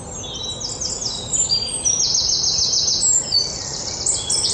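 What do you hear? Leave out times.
Birds singing in repeated rapid high trills.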